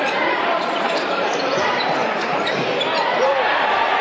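Live sound of a college basketball game in an arena: crowd noise, with the ball bouncing and short squeaks from sneakers on the hardwood court.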